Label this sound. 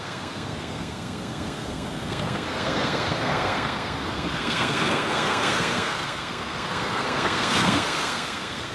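ocean waves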